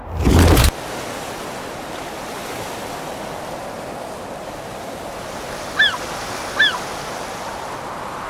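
A loud swelling whoosh that cuts off suddenly about half a second in, then steady surf and wind ambience, with two short bird calls about five and a half and six and a half seconds in.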